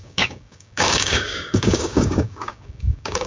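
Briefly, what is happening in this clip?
Unboxing handling noise: crinkling plastic and rustling packaging as a clock radio is lifted out of its foam tray and cardboard box. It comes in irregular bursts with short pauses between them.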